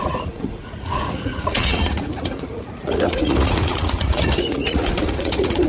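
Domestic pigeons cooing in a wire-mesh loft, with scattered sharp clicks and a couple of soft thumps as the birds are handled.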